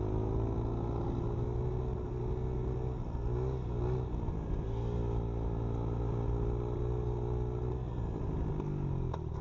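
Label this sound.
dirt bike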